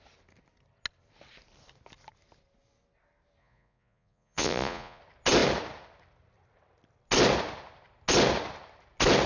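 Chinese Type 56 SKS semi-automatic rifle in 7.62×39 mm fired five times, two quick shots, then a pause, then three more about a second apart, each with a short echoing tail. A single sharp click comes about half a second in.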